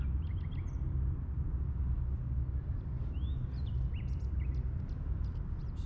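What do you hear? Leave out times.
Small birds chirping now and then over a steady low outdoor rumble.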